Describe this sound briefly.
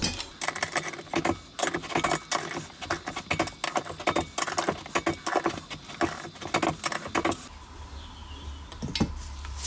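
Socket ratchet clicking rapidly in quick runs as the head bolts of a small Briggs & Stratton engine are tightened. After a pause, lighter metallic clicks and taps follow.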